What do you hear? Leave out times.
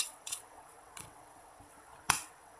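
Light, sharp plastic clicks and ticks as a precision screwdriver works the small screws of a smartphone's back frame and the phone is handled.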